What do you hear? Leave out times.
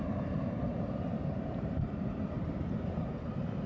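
Minced chicken and beaten egg being stirred with a wooden spatula in a large metal cooking pot over a fire.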